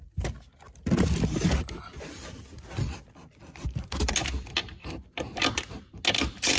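Cordless DeWalt 20V power driver with a socket on an extension running in several short bursts to back out bolts at the rear shock tower, with knocks and rattles of the tool and socket between the bursts.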